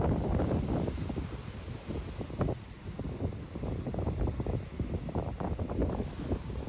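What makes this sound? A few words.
wind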